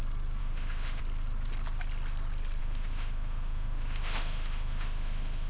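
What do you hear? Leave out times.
Boat's outboard motor running steadily at trolling speed, a constant low hum, with a few short splashes from a hooked rainbow trout thrashing at the surface beside the boat.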